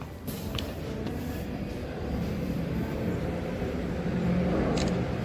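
Steady low background hum and rumble with a few faint clicks, and no speech.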